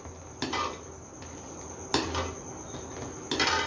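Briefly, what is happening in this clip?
A metal ladle knocking and scraping against the side of a metal kadhai while stirring simmering kadhi.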